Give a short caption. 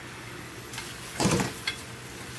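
Small metal clicks and clinks from parts being handled inside a cast-aluminium foot pedal housing while the ground wire is taken off.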